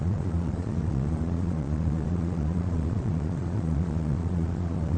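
Soft white-noise track for baby sleep: a steady, even noise with most of its weight deep down, fading toward the top, more rumble than hiss.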